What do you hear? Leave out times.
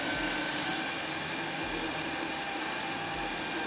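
A 3,000 lb electric ATV winch motor reeling in its cable under load as it drags the ATV, giving a steady whine that holds one pitch throughout.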